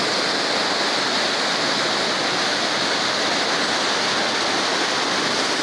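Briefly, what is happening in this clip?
Fast, muddy flood water of a river in spate rushing and churning past the bank in a steady, loud hiss.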